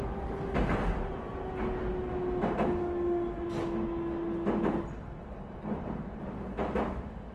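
Running sound inside a JR East E721 series electric train car: a steady rumble from the track with a few sharp clacks, and a motor whine that falls slightly in pitch and stops about five seconds in.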